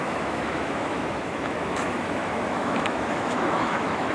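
Steady outdoor background noise, with a few faint short clicks scattered through.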